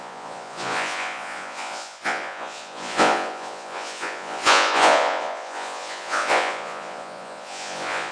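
Skateboard rolling on a smooth concrete floor, the wheels giving a steady rumble, with about five sharp clacks of the board's tail and deck hitting the concrete, the loudest about three and a half and four and a half seconds in.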